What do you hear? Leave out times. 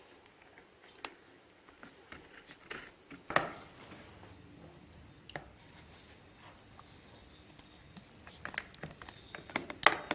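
Small steel parts on twisted wire being handled and hung in plastic plating tubs: irregular clicks, taps and light metallic clinks, a few of them ringing briefly.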